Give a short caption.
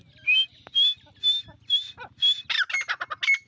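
Grey francolin chicks peeping in quick, even runs.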